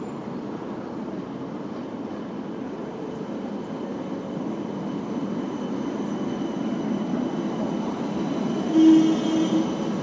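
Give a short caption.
Street trams passing on track laid in cobbles. A modern low-floor tram runs by close.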